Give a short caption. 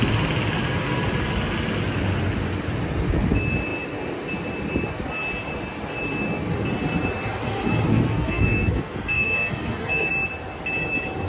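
Heavy machinery rumbling.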